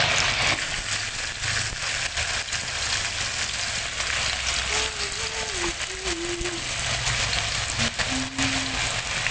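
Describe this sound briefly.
Sliced red onion and minced garlic sizzling in hot oil in a metal wok, a steady hiss, with a metal spatula scraping and clicking against the pan as it is stirred.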